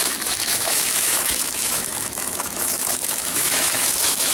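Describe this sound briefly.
Gift packaging being crumpled and handled as a present is unwrapped: steady crinkling with frequent sharp crackles.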